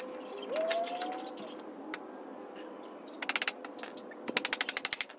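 Two quick rattling runs of sharp clicks, about three and a half and four and a half seconds in, from hand work with a hammer and nails on pallet boards.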